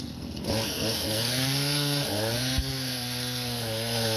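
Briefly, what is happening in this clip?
Two-stroke gas chainsaw running at high throttle as it cuts through a log lying in the water, its engine note sagging and recovering as the chain bites.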